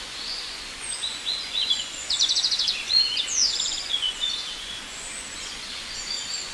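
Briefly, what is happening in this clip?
Small birds chirping and trilling, many short high calls scattered throughout over a faint background hiss.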